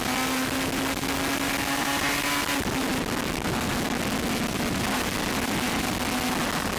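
Suter MMX500's 576 cc V4 two-stroke engine running hard at high revs, heard from an onboard camera under heavy wind rush. Its note holds steady and then drops slightly in pitch about two and a half seconds in.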